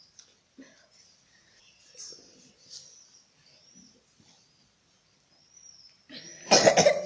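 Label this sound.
cough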